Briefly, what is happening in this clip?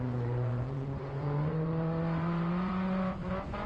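Off-road 4x4's engine running under load.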